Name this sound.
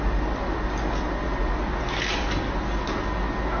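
computer mouse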